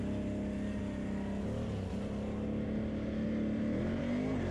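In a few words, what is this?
ATV engine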